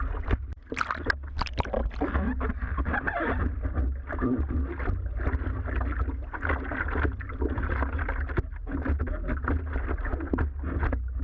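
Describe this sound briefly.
Seawater splashing and sloshing against a surfboard close to a camera mounted on its nose, with many short irregular splashes as the surfer wades and paddles through the shallows, over a steady low rumble.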